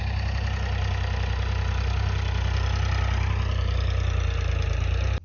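An engine running steadily with a low hum, cut off abruptly near the end.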